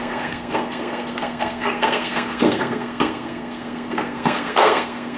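A German shepherd ripping and chewing at a cardboard box: an irregular run of short tearing and crinkling noises, the loudest about five seconds in.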